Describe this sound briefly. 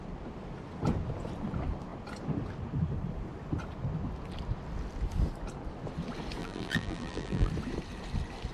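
Wind buffeting the microphone in uneven gusts, over water lapping against a fishing kayak's hull on a choppy sea, with a few faint clicks.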